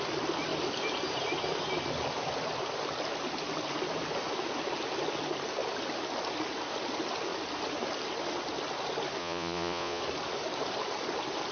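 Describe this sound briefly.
Shallow creek water running steadily over rocks, an even trickling that does not change.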